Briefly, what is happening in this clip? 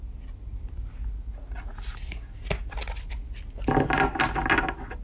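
Photo cards and packaging being handled: light rustling.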